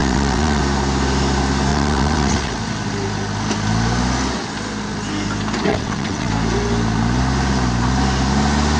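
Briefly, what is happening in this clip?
JCB 3DX backhoe loader's diesel engine working under load as the front bucket pushes dirt, its note rising and falling several times as the machine loads up and eases off.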